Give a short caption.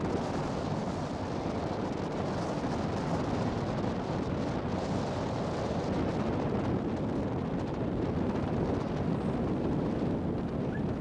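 Ferry under way: wind buffeting the microphone over a steady low noise of the boat's engine and water along the hull.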